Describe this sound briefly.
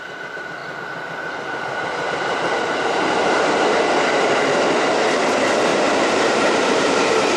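An electric freight locomotive and its train approaching on the rails.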